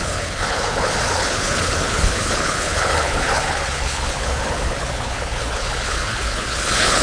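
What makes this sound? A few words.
sea waves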